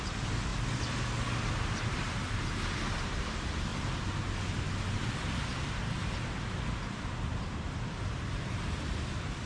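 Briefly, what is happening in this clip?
Road traffic on a wet street: a motor vehicle passes.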